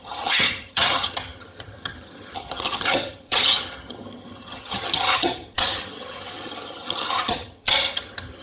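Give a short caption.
Fingerboard tricks on a wooden desk top.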